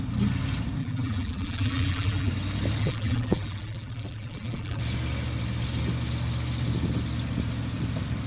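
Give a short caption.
1970 GMC 5000 straight truck's engine running as the truck pulls away and drives across a field.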